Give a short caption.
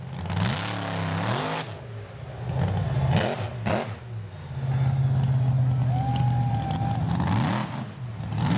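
Monster truck engine revving hard under load, its pitch repeatedly climbing and falling, with the sound dropping off sharply several times before it revs back up.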